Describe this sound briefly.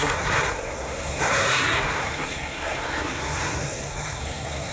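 Lynx Oxy 2 micro RC helicopter's electric motor and rotor whine, rising and falling in pitch as it swoops and changes load. It surges loudest several times.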